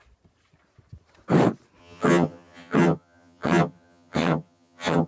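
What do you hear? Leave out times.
A person beatboxing a beat with the mouth.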